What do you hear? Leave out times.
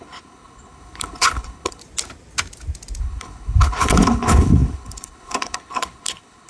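A Japanese tit at a plastic bowl of sunflower seeds: scattered sharp clicks and light rattles of seeds and shells being picked over, and claws on the rim. There are a few louder bursts of rustling and knocking.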